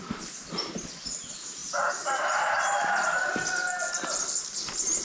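A rooster crowing once: one long call that starts about one and a half seconds in.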